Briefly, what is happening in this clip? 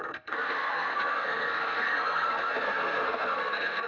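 RC car running at speed, its motor and drivetrain noise loud and rough on the onboard camera's microphone.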